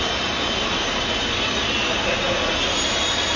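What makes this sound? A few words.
model airplane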